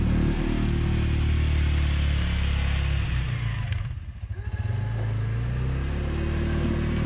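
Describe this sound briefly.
CFMoto CForce 520 ATV engine working under load while snowplowing.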